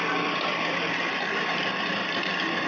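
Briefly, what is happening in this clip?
Steady mechanical whirr with a hum, dense small clicks and rattles running through it.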